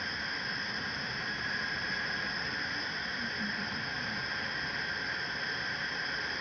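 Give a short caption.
Steady wind rush and motorcycle engine and road noise, picked up by a camera on the rider's helmet at steady cruising speed, with a few steady high tones over the rush.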